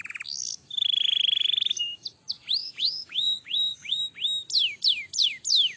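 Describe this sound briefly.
Canary singing: a few held whistled notes and short phrases.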